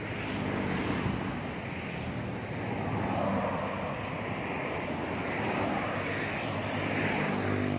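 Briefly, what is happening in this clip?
Motorcycle engine running as the bike rides along a road, with road and traffic noise from cars passing close by.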